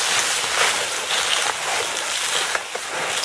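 Tall grass and brush rustling and swishing against a quad recumbent bike as it pushes along an overgrown trail. A steady rustling hiss runs through it, with frequent small clicks and knocks from the bike over the rough ground.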